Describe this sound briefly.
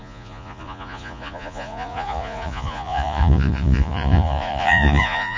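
Gamefowl roosters crowing from their pens.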